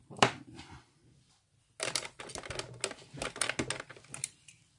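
Clicks and clatter of small hand tools being handled on a workbench: one sharp click about half a second in, then a run of rattling clicks for about two and a half seconds as the soldering iron is picked up.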